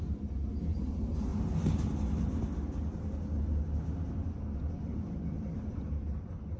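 Glass-walled lift car travelling in its shaft, heard from inside the cab: a steady low rumble with a faint hum.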